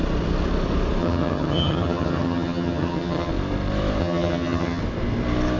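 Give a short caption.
KTM Duke's single-cylinder engine under way, its revs climbing and falling back again and again as the bike accelerates and changes gear, over a steady rush of riding noise.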